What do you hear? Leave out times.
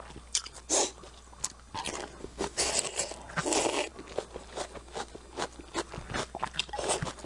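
Close-miked slurping of noodles and chewing, full of quick wet clicks and smacks.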